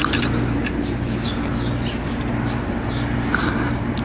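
A few light plastic clicks and faint ticks from a plastic pill cutter being handled as a pill is set into its die, the clearest clicks in the first half second, over a steady low room hum.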